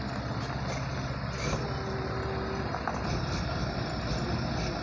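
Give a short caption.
Engine of a parked emergency vehicle idling with a steady low hum.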